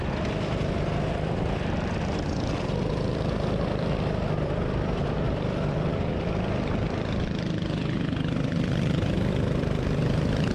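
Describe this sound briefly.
Go-kart engine running hard at speed, heard from on board, its pitch slowly rising and falling as the kart accelerates and slows through the track's corners, over a constant rush of noise.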